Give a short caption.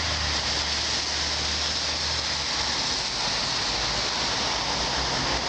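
Steady street noise of traffic on a wet road: an even hiss.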